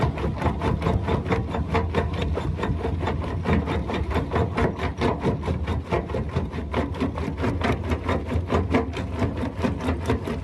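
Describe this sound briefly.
Herbst tractor-driven jaw crusher crushing stone: a rapid, even knocking of the jaws over the steady hum of the tractor's diesel engine.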